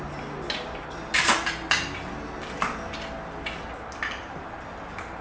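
Metal forks clinking and scraping against plates and a bowl during a meal, as a string of short, sharp clinks. The loudest comes about one and a half seconds in.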